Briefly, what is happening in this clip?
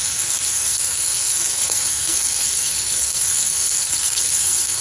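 Sliced mushrooms sizzling in a frying pan.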